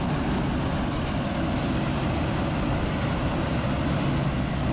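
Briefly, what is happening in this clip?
Combine harvester running steadily, a loud continuous engine and machinery drone with a low rumble.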